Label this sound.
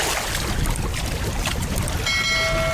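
water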